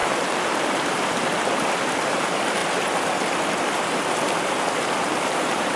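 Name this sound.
creek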